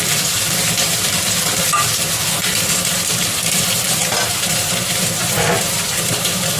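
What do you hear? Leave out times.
Eggplant slices topped with minced fish sizzling steadily in hot oil in a frying pan.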